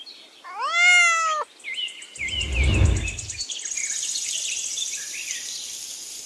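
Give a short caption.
Birds chirping, with many short scrapes and clicks of a stick and small tool working sand.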